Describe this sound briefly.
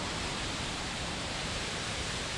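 Tall waterfall pouring down a rock face: a steady, full rush of falling water.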